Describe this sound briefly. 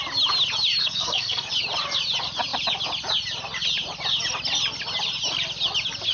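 A flock of chickens feeding: a steady chorus of rapid, high chick peeps, with hens clucking.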